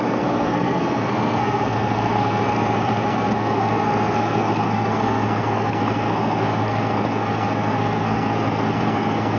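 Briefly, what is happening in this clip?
Steady airliner cockpit noise on final approach: engine hum and airflow, with several steady tones.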